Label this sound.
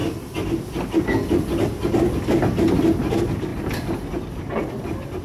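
steam locomotive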